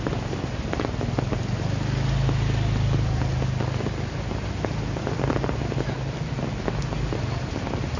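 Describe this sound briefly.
Heavy rain pouring steadily onto a flooded street, an even hiss of falling water with a low rumble underneath.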